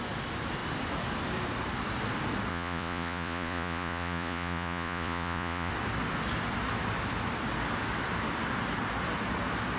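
Steady road traffic noise, an even low rumble with no single vehicle standing out.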